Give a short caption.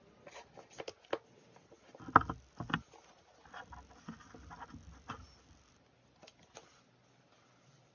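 Hands handling sequined tulle fabric around a plastic fashion doll: quiet rustling with scattered small clicks and taps.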